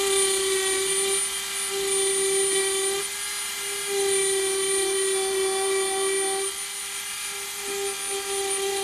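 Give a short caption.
Dremel rotary tool spinning at speed setting 25 while its bit engraves weathered, cracked wood.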